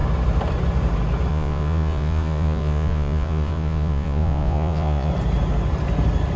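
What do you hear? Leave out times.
Fordson N tractor's four-cylinder side-valve engine running steadily under load while pulling a plough, a low even drone.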